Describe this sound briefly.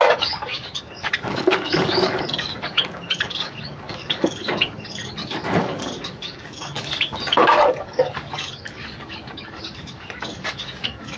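Caged finches chirping and fluttering their wings, over scattered clicks and rattles of wire cage doors and plastic drinking cups being handled.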